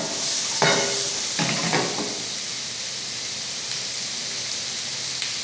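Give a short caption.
Beef cubes, onion and carrot sizzling steadily in a wok over a gas flame.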